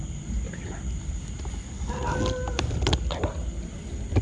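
A short animal call about two seconds in, over a faint steady night background, followed by a few sharp clicks.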